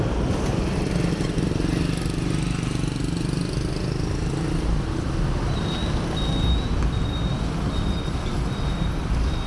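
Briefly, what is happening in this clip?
City street traffic: cars passing close by with engine and tyre noise over a steady low rumble.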